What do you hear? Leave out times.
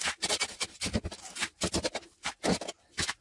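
Sand and gravel being scraped up from a rock crevice and scooped into a bucket.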